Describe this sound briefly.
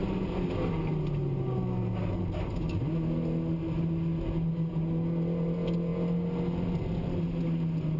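Race car engine heard from inside the cabin under hard driving.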